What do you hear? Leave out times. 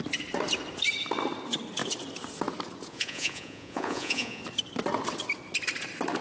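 A long tennis rally on a hard court.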